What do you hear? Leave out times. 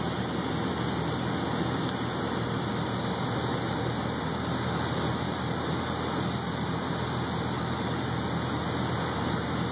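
A light plane's engine and propeller drone steadily, heard inside the cockpit with a constant rush of air noise during the final approach to landing.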